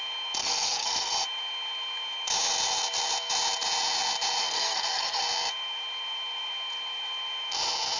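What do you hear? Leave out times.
Wire-feed (MIG) welder crackling and sputtering as it welds angle iron to a car's steel frame, in four runs.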